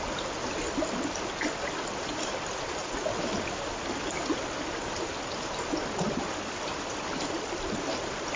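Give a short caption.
Steady rain: an even hiss with scattered louder drops tapping through it.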